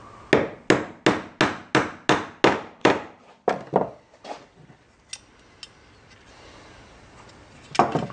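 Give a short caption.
Hammer knocking the parking-brake lever into place on a new rear drum brake shoe: a couple of sharp metal blows.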